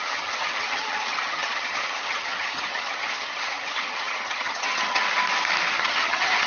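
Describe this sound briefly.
A large audience applauding continuously.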